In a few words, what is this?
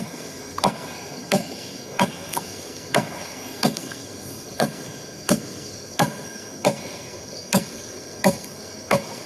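wood chopping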